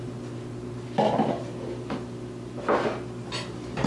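Clatter of hard household objects being handled off screen, like dishes or pans being set down: a sharp knock about a second in, the loudest, then fainter ones, and another loud one near three seconds. A steady low hum runs underneath.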